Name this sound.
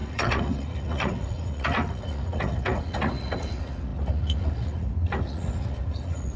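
bushing press tool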